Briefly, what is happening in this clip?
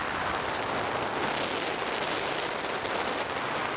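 Steady, loud rush of wind and jet-turbine noise from a 3-metre radio-controlled sport jet in flight. A high hiss swells and fades several times.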